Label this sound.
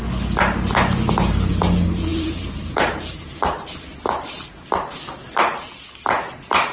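pop-it toy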